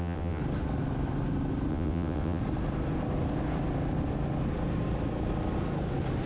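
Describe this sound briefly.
Royal Enfield Meteor 350's 349 cc single-cylinder engine and exhaust running steadily at road speed, heard from on the bike. Its note shifts a few times as the throttle is opened and eased.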